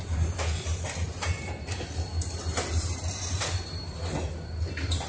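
Freight cars rolling past: a steady low rumble with repeated clanks and clicks of wheels and couplers, and now and then a brief thin squeal.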